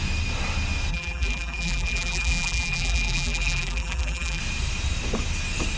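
Steady drone of car-wash vacuum machinery: a constant high whine over a low rumble. A couple of light clicks near the end as a car door handle is pulled.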